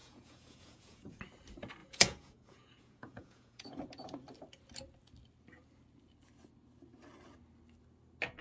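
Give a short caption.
Handling sounds as a quilt is shifted and positioned at a sewing machine: scattered clicks and knocks with soft fabric rustling between them.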